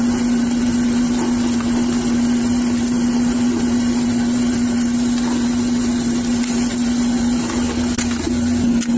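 Electric air blower running steadily, forcing air into a charcoal furnace: a constant hum with a rush of air.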